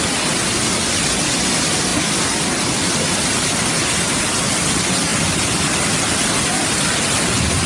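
Fast floodwater rushing through a street in a steady loud roar of churning water, swelling slightly about seven seconds in.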